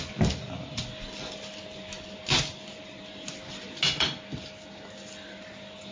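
Garlic cloves crushed under the flat of a kitchen knife on a plastic cutting board: a crackling, crunching press and knock at the start, then a few sharp knocks and clicks of the knife and board, a single one about two seconds in and a quick pair about three and a half seconds in.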